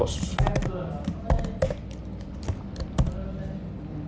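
Computer keyboard keys being struck irregularly while code is typed, a scattering of sharp clicks with a few louder strikes, the loudest about half a second in.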